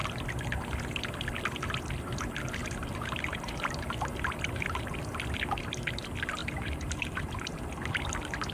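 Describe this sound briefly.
Bird bath fountain bubbling steadily, water welling up through the perforated centre and splashing back into the stone basin in many small, constant splashes.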